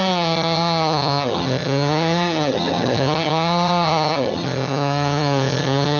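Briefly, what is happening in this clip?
New West 628 two-stroke chainsaw with a 24-inch bar cutting into the trunk of a large sengon tree, its engine pitch dipping and rising again and again as the chain bogs in the wood and recovers.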